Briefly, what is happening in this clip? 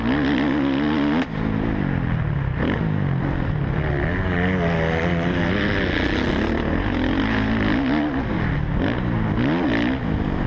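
Motocross bike engine heard close up from the bike while racing, its pitch rising and falling continuously with throttle and gear changes.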